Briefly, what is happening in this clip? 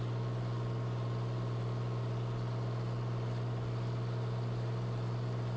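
Engine of an old Oliver tractor, heard from the driver's seat.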